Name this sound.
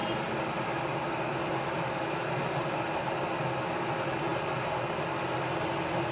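deep frying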